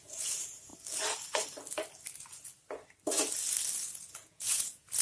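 Spatula stirring and tossing noodles in a frying pan: irregular soft scrapes and rustles against the pan, with a longer stretch of scraping a little past the middle.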